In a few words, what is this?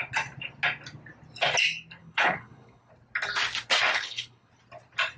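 tools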